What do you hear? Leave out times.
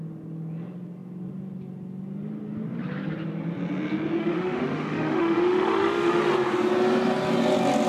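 Two bolt-on-modified muscle cars, a 1998 Pontiac Trans Am and a 2002 Chevrolet Camaro, drag racing.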